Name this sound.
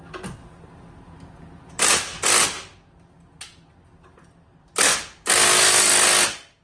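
impact wrench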